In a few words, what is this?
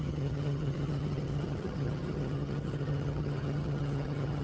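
car interior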